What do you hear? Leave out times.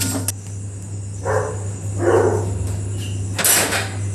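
Steel spatula scraping and stirring whole spices dry-roasting in a dry metal kadai.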